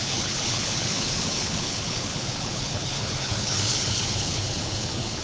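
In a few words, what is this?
hiss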